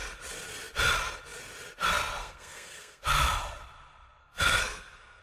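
Five loud, breathy hissing bursts, roughly one a second, each dying away quickly.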